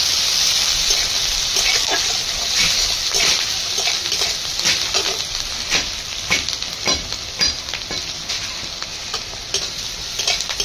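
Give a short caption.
Chopped onion and green chilli sizzling in hot mustard oil in a metal wok, with a steel spatula scraping and clicking against the pan as they are stirred.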